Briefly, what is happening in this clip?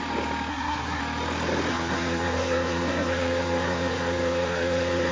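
Tractor engine running under the load of its backhoe hydraulics, which are pulling on a seized bus wheel hub. The engine speed steps up and down several times.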